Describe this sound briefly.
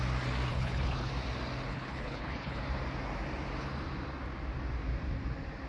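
Road traffic: motor vehicles passing, their engine hum rising and falling, over a steady rush of road noise.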